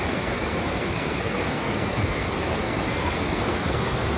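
Water cascading down a rock waterfall and splashing into a shallow pool: a steady, even rush of water.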